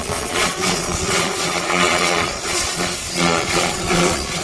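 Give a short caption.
Blade Fusion 550 electric RC helicopter in flight: the main rotor and motor whine.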